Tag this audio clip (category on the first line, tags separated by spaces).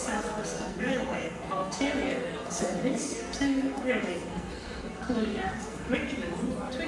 Sound effects > Vehicles
anno clapham-junction london platform railway station train